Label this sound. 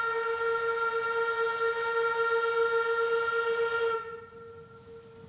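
steam locomotive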